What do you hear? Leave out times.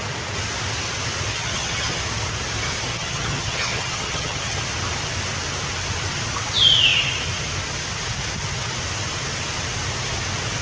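Steady hissing outdoor background noise, with a few short, falling bird chirps.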